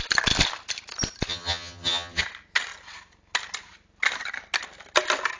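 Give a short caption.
Small household objects dropped one after another onto a growing heap on a hard tabletop: a long run of sharp clattering and clinking impacts in quick clusters with short pauses. The clinks include small glass bottles landing on the pile; wooden sticks and cardboard tubes come down later.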